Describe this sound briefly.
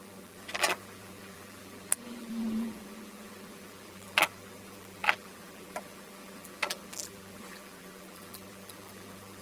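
Irregular small clicks and taps of wires, crimp connectors and terminal screws being handled and fitted into the terminal block inside a bench grinder motor's metal junction box, with a few soft low thuds among them. A faint steady hum lies under it.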